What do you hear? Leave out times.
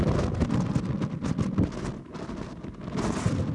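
Wind buffeting the microphone on the deck of a moving sightseeing ship, as an uneven rumbling roar with frequent gusty pops.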